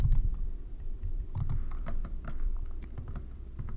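Computer keyboard being typed in short runs of light key clicks, over a steady low hum.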